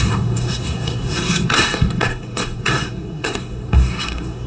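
A deck of tarot cards being shuffled by hand: an irregular run of crisp card snaps and clicks, the sharpest about two seconds in.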